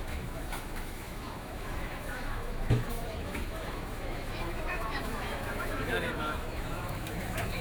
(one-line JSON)
{"title": "Taitung City's Central Market - in the market", "date": "2014-01-16 10:15:00", "description": "Walking through the market inside, Traffic Sound, Dialogue between the vegetable vendors and guests, Binaural recordings, Zoom H4n+ Soundman OKM II ( SoundMap2014016 -3)", "latitude": "22.75", "longitude": "121.15", "timezone": "Asia/Taipei"}